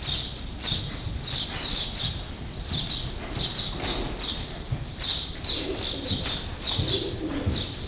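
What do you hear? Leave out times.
Gypsy Vanner horse's hooves beating in a steady rhythm on soft arena sand under a rider.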